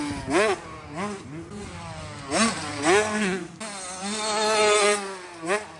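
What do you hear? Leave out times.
Motocross dirt bike engines revving on the track, the pitch rising and falling with each throttle blip and gear change as bikes pass.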